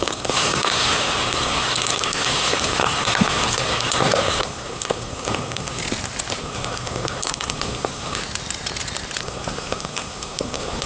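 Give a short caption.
Knife cutting through potato and celeriac held in the hand, pieces dropping into a frying pan, over the irregular snaps and clicks of a log fire crackling.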